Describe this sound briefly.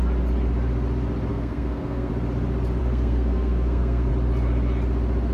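Tour bus idling: a steady, low engine hum that holds level throughout.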